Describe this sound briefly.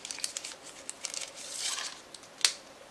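Paper food wrapper crinkling and rustling as it is handled around a burger. It starts with scattered light rustles and taps.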